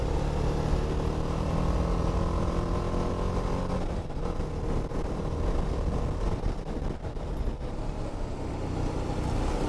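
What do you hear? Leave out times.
TVS Apache RR310's single-cylinder engine running on the move, heard from the bike itself.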